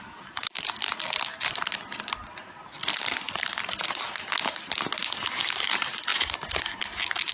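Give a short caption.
Plastic ice cream sandwich wrapper crinkling and tearing as it is pulled open by hand.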